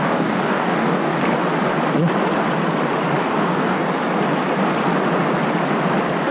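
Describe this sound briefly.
Shallow creek water rushing steadily over rocks.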